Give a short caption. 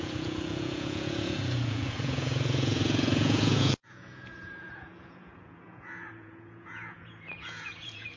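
Crows cawing over and over, in short calls at irregular intervals.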